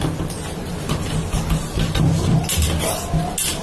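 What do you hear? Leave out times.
Eating by hand from stainless steel divided plates: irregular light clicks, taps and smacks as fingers work rice against the steel and the food is chewed.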